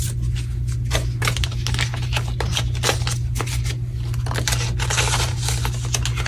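Paper cards and plastic binder pockets rustling and crinkling as they are handled, with light scratches and taps of a felt-tip marker on card. A steady low hum runs underneath.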